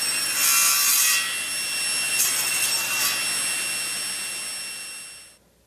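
Table saw running with a steady high motor and blade whine while a board clamped upright in a jig is fed through the blade. The cutting noise swells in bursts, and the sound cuts off suddenly near the end.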